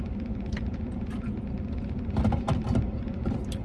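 A man drinking from a plastic squeeze bottle, with a few swallowing sounds about two and a half seconds in, over a steady low rumble inside a vehicle cab.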